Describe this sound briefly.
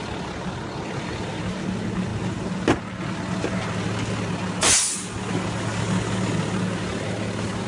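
Garbage truck engine running steadily.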